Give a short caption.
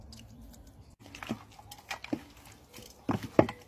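Pieces of marinated cod tossed by hand in a stainless steel bowl: a run of sharp knocks and wet slaps against the metal.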